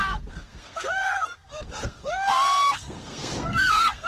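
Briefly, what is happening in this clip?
Two thrill-ride riders screaming and shrieking with laughter as they are flung on a reverse-bungee slingshot ride: a string of loud, high-pitched cries that rise and fall in pitch. Now and then a low rush of wind blows over the microphone.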